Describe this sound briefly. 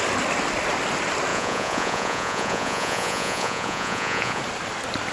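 Small creek trickling over rocks, a steady rush of running water.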